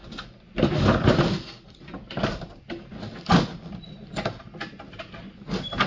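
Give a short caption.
Old metal-backed felt strip being pulled and coiled off a stainless window flipper trim piece with a hand tool: repeated irregular scraping, clicking and clinking of metal on metal.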